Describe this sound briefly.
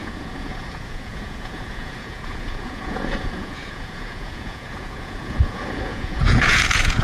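Skis sliding down a groomed piste: a faint steady hiss of snow and air.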